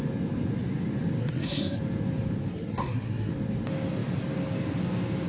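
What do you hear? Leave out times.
Steady low rumble of an airliner cabin heard from a passenger seat: jet engines and airflow.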